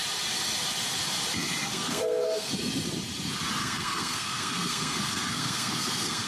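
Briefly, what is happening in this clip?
Steam hissing steadily from the narrow-gauge George England 0-4-0 saddle-tank locomotive PRINCE.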